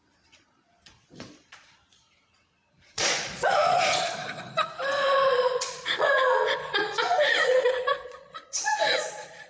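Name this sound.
laughter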